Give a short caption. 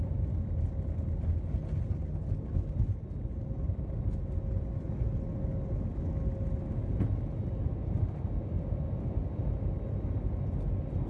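Jet airliner's engines heard from inside the cabin over the wing during the climb after takeoff: a loud, steady rumble with a constant droning tone running through it.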